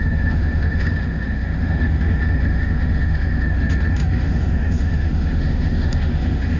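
Fishing boat's engine idling: a steady low drone with a constant higher whine above it.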